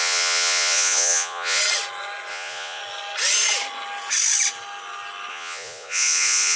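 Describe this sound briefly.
Electric motors of a radio-controlled excavator whining in repeated short runs, starting and stopping as the boom, arm and bucket move to scoop soil and tip it into a model dump truck.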